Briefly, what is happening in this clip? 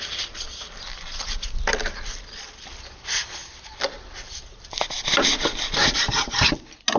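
Lavash flatbread rustling as it is rolled into a wrap.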